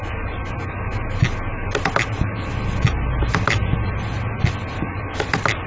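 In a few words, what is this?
clicks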